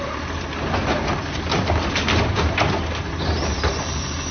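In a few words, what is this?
garbage truck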